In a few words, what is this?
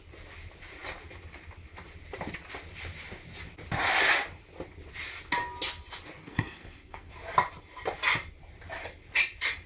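trowel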